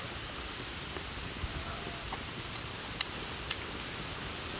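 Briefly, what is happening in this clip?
Steady background hiss with a few sharp, brief clicks of biting and chewing as meat is pulled off a piece of cooked snake.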